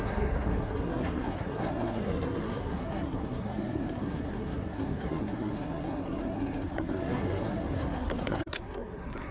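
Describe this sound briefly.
Loud, steady outdoor rumble with no clear voices.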